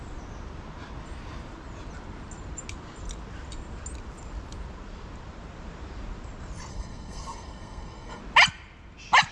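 A dog barking twice near the end, two short sharp barks about a second apart, over a steady low rumble.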